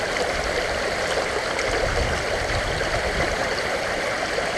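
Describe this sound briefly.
Creek water running steadily over a shallow riffle.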